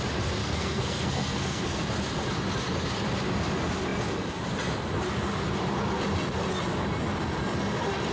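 Freight train of covered hopper and tank cars rolling past on the near track: a loud, steady noise of steel wheels running on the rails.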